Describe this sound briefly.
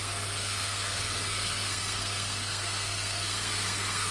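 Steel blades of a pair of garden shears being sharpened on the spinning abrasive wheel of a cobbler's finishing machine: a steady motor hum under an even grinding hiss.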